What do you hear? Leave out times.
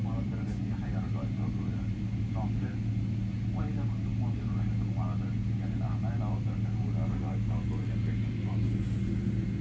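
Steady low drone inside the cabin of a Boeing 777-300ER taxiing on the ground: its GE90 engines at idle and the cabin air, with faint indistinct voices over it.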